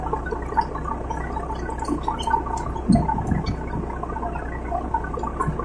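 Water dripping and trickling from a freshly hauled shrimp trawl net's cod end full of wet catch, with scattered small drips and squelches, over a steady low hum. A dull thump comes a little past halfway.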